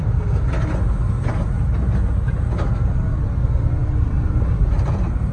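Heavy diesel excavator machinery running steadily, heard from inside the operator's cab: a continuous low engine rumble with a few faint clanks.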